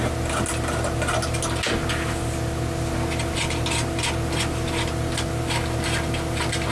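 Scattered small clicks and taps of hands handling two small plastic receiver boxes and their threaded SMA antenna connectors, with one sharper click about one and a half seconds in. A faint steady hum runs underneath.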